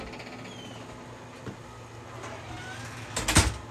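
A low, steady hum of room noise. About three and a half seconds in comes a short burst of sharp, loud clacks from an apartment door.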